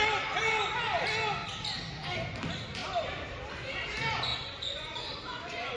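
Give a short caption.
Basketball bouncing on a hardwood gym floor during play, with players and spectators calling out over it, the sounds carrying in the large gym.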